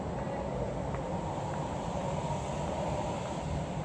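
Steady outdoor background rumble with no distinct events, an even noise heaviest in the low range.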